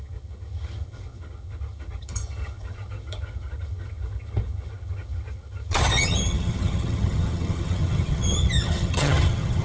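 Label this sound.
dog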